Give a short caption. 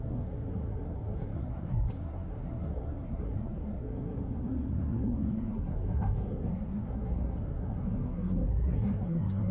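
Scania truck driving.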